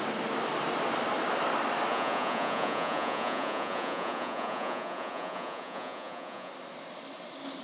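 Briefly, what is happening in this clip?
InterCity 125 (HST) diesel train with power car 43129 arriving at a station.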